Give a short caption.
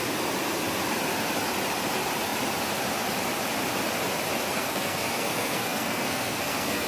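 Shallow, rocky river rushing over stones and through rapids: a steady wash of running water.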